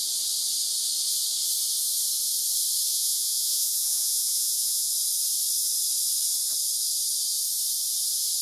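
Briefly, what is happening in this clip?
Loud, steady, high-pitched insect drone.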